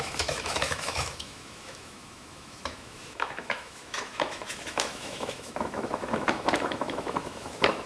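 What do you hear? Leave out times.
Wire whisk beating tempura batter in a stainless steel mixing bowl.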